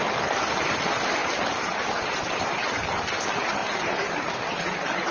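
Audience applauding loudly and steadily, a dense crowd of clapping hands.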